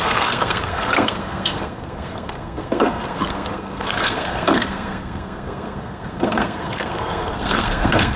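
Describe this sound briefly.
A rowing shell under way: water rushing along the hull.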